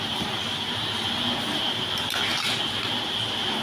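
Steady background hiss with a faint high whine, and two quick clicks in close succession about two and a half seconds in, then a fainter one.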